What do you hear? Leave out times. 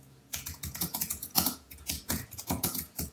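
Typing on a computer keyboard.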